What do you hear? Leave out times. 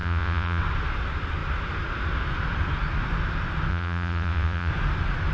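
Steady wind rushing over the microphone of a camera carried by a paraglider in flight.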